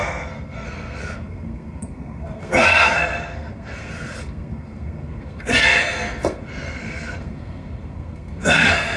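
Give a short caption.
A man breathing hard from the effort of weighted alternating lunges.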